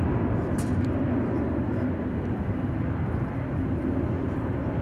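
Jet engines of an Airbus A321XLR airliner at climb power during a steep climbing display pass, heard from the ground as a steady deep rumble.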